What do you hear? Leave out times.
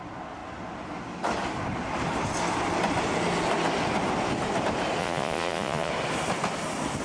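Ichibata Electric Railway 3000-series electric train passing close by, wheels clattering along the rails.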